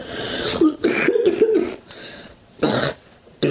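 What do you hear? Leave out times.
A boy coughing repeatedly, about six coughs with short pauses between them.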